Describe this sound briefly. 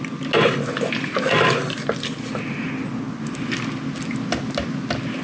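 Kitchen handling noises: wet squishing of sauce-coated raw chicken thighs being worked by hand in a metal bowl, with scattered knocks and clatter of pans and dishes. A steady low hum runs underneath.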